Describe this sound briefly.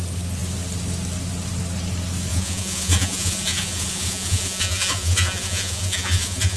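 Sliced onions, green chillies and spices sizzling in oil in a large aluminium pot.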